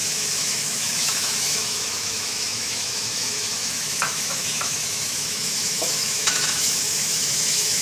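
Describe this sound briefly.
Sliced onions and ginger-garlic paste sizzling steadily in hot oil in a karahi while they brown, stirred with a wooden spatula that scrapes and taps the pan now and then.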